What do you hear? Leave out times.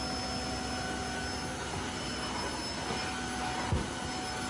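Tineco Floor One S3 cordless wet-dry vacuum running steadily in auto mode while mopping a tiled floor: an even rushing hum with a faint high whine.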